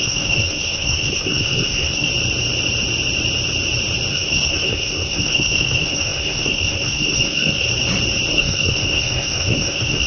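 A steady forest insect chorus: a shrill, high-pitched drone at several pitches that holds without a break, over a low steady hum.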